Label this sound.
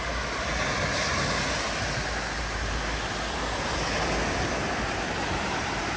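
sea waves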